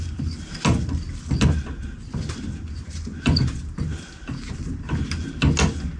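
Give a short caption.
Irregular clicks and knocks of metal differential parts being handled and fitted together as the pin bolt goes back into a classic Mini cross-pin differential cage, over a steady low hum.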